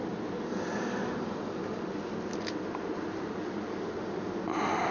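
Honeybees buzzing in a steady hum over an open hive of a very strong colony, with a short click about midway and a brief rustle of the frame being handled near the end.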